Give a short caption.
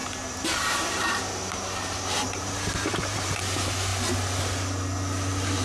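A few light clicks and brief rubbing as a hand feels along the plastic shower pan and wall seams, over a steady low hum.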